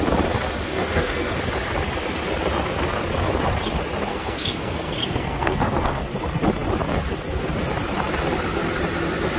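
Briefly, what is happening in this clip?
Steady city street traffic noise: vehicles running and passing.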